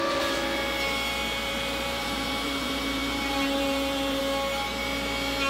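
Sienci LongMill Mk2 CNC router running with a 1-inch surfacing bit fitted: a steady hum with thin whining tones that shift in pitch a couple of times as the machine is jogged.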